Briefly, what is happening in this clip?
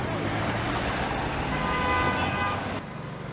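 Light rail tram running along street track amid road traffic.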